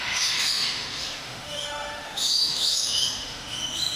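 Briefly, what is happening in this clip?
Many tropical birds calling at once in a large indoor aviary: a dense, continuous chorus of overlapping squawks and chirps.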